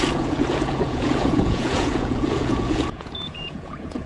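Kayak running through choppy water: wind buffeting the microphone and water splashing at the hull, with a steady hum underneath. About three seconds in this cuts to quieter water lapping, with two short high beeps.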